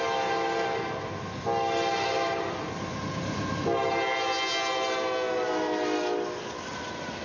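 CSX freight locomotive's multi-note air horn sounding in long blasts as the train approaches, the last blast sliding down in pitch as the locomotive passes and cutting off, followed by the rumble of the freight cars rolling by.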